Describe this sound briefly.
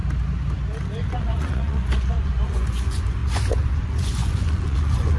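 A vehicle engine idles with a steady low rumble.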